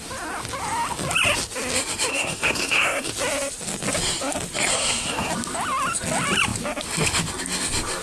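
Guinea pig making many short squeaks that wobble up and down in pitch, with two sharper, louder squeaks about a second in and near the end, over rustling and clicks of handling against a blanket.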